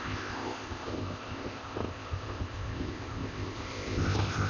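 Motorcycle riding through town traffic: the engine runs under steady wind and road noise, and a low engine hum swells louder near the end.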